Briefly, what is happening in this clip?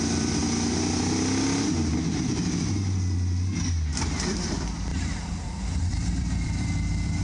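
Lifted Jeep Wrangler's engine revving as it crawls up a rock slope.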